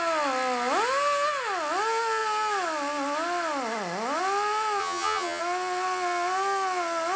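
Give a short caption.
Cut-off tool with a 3-inch abrasive cutoff wheel cutting through engine-hoist steel tube, its pitch wavering up and down as the wheel bogs and frees in the cut.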